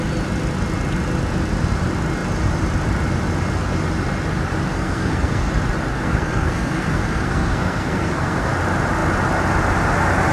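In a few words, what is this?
engine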